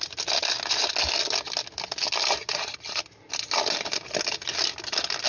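Foil wrapper of a hockey trading-card pack crinkling and tearing as it is ripped open by hand, in irregular crackling bursts.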